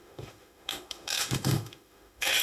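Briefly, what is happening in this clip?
Plastic LEGO bricks and plates handled on a tabletop: irregular clicks and taps as pieces are picked up, set down and pressed together, with a few short bouts of rattling as loose pieces are moved about, and quiet gaps between.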